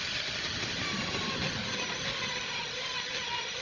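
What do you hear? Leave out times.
Handheld rotary tool with a carving bit grinding out the inside of a wooden vase's mouth: a steady high motor whine over a grinding rasp, its pitch wavering now and then as the bit bites into the wood.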